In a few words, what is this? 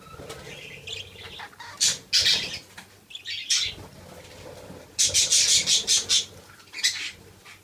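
budgie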